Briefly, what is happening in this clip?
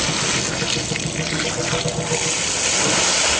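Water splashing and trickling.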